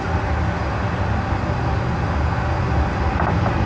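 A steady low hum of room noise, with a few soft clicks near the end as a peeled boiled egg is set into a glass lunch container.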